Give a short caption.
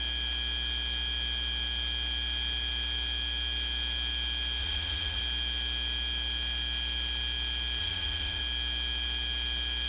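Steady electrical hum and hiss with several thin high-pitched whines, unchanging throughout, with no parade sound in it: the noise floor of a transfer of silent 8mm film.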